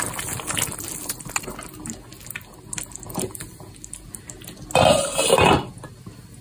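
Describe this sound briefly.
Shredded lettuce sliding off a plastic colander into a pot of simmering soup: soft rustling and bubbling, with a few light knocks from a plastic spatula.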